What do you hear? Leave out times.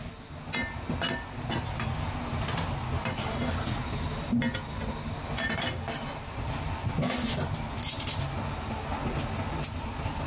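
Scattered knocks and clicks over a low rumble.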